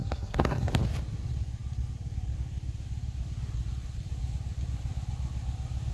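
Low, steady engine rumble from a train standing some way off, with a few sharp clicks or knocks in the first second.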